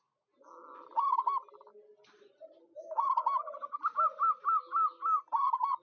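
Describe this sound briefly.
Zebra dove (perkutut) cooing.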